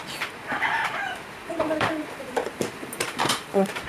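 Metal chopsticks clicking and scraping against a plastic container and a bowl as kimchi is served out, the sharpest click about two seconds in. A chicken calls in the background.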